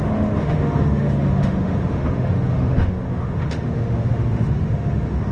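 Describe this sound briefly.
Cabin noise of a Dash 8-100 turboprop on the ground after shutdown: a steady engine drone with a whine that falls slowly in pitch as the engine spools down and the propeller slows nearly to a stop.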